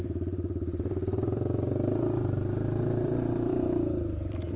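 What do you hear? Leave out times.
Honda TRX400EX sport quad's single-cylinder four-stroke engine.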